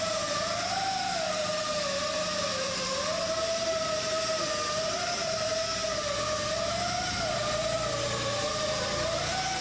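CAT GC30K propane forklift running, its hydraulic pump giving a whine that wavers slowly up and down in pitch with engine speed as the lift controls are worked, over a steady engine rumble. Near the end the whine jumps higher as the forklift drives off.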